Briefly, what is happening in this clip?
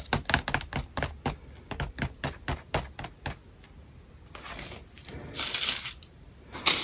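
Thin printed collage paper being handled and torn by hand: rustling, crinkling and tearing.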